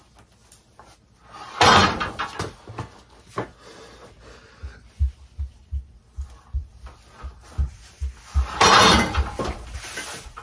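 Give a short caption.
Strap side-pressure pull on a cable weight-stack machine. Low knocks and clanks come from the stack and cable.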